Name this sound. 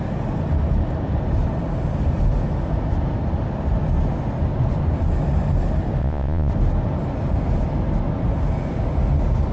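car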